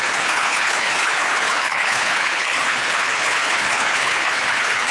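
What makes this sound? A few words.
applause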